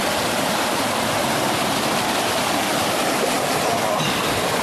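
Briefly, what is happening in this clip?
Fast, shallow mountain stream rushing over rocks in a steady white-water rush that grows gradually louder.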